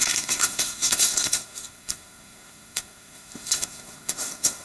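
A sheet of origami paper crinkling and crackling as fingers fold it into a valley fold and press the crease flat. There is a quick run of crinkles in the first second and a half, then scattered soft ones.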